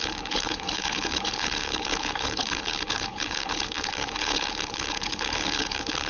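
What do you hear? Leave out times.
Bicycle riding over a bumpy forest dirt track, heard through a bike-mounted camera: a continuous dense rattling clatter with tyre rumble as the bike and camera shake over the ground.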